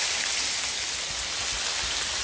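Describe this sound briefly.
Steady rain falling, with scattered louder drops.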